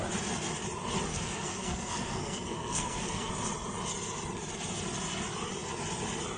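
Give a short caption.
Hose-fed gas torch blasting a flame onto charcoal in a metal grill to light it.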